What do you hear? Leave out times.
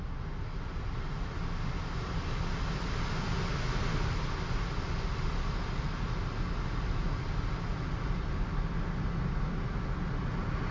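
Cabin noise of a Subaru Forester e-BOXER hybrid on the move.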